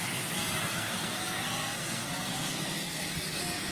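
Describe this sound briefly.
A pack of 125 cc two-stroke racing kart engines revving up and down as they race past, several engine pitches rising and falling over one another.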